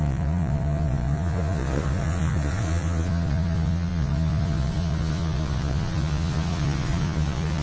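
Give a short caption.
Vehicle engine running at a steady drone while driving along a wet woodland dirt trail.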